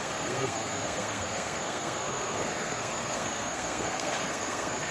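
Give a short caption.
River water rushing steadily over shallow riffles and small rapids.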